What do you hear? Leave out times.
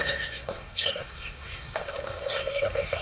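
A perforated metal ladle stirring shallots frying in a steel wok, knocking and scraping the pan so it rings, in several clusters of clinks. Birds chirp in the background.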